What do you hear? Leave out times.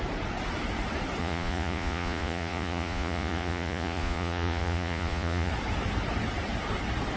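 Stream water rushing over rocks and small cascades, a steady even rush with a low rumble that swells and fades.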